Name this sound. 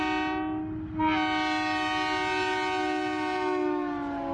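train horn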